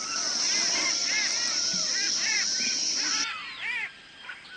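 Outdoor forest ambience: a steady high insect drone with many short, repeated arched bird chirps over it. The insect drone cuts off about three and a half seconds in, leaving a few last chirps.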